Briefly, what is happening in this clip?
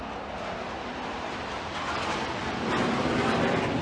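Jet aircraft passing overhead.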